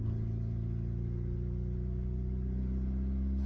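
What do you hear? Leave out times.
Honda Civic hatchback with Skunk2 Alpha Series headers accelerating through the gears, heard from inside the cabin.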